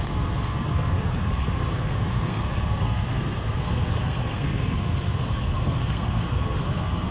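Jet engines of a Boeing 767-300F twinjet freighter, a steady rumble with a hiss as the airliner moves along the runway.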